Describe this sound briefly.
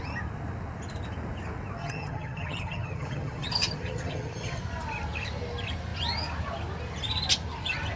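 Budgerigars chirping and chattering in short scattered calls.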